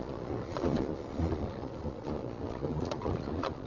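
Safari game-drive vehicle driving off-road: a steady low rumble of engine and tyres, with a few sharp knocks and rattles, the loudest near the end.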